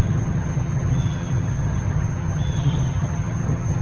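A steady high-pitched insect chorus over a low, continuous rumble.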